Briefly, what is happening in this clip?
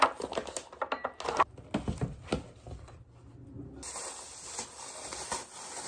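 Food-prep handling noises.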